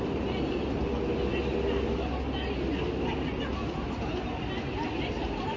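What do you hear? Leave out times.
Busy city street.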